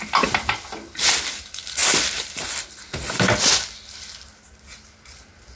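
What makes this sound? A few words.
footsteps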